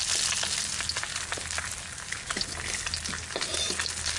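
Small fish frying in a little hot oil in a metal wok, sizzling steadily with many small crackles and spits. A metal spatula scrapes and taps against the pan now and then as the fried fish are turned and lifted out.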